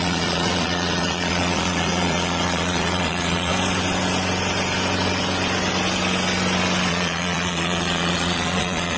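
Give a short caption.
55 HP tractor diesel engine running hard at a steady, held pitch, straining under load in a tractor tug-of-war pull.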